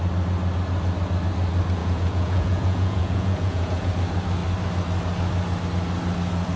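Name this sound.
combine harvester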